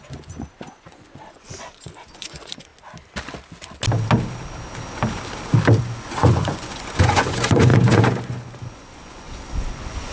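Dogs' claws clicking and scrabbling as they jump up into a car boot, a rapid patter of small ticks. About three and a half seconds in, wind starts rumbling on the microphone, and loose plastic rubbish rustles and crackles as it is dropped into a plastic wheelie bin.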